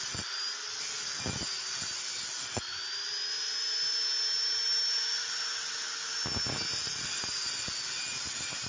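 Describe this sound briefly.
Electric angle grinder grinding a steel knife blade.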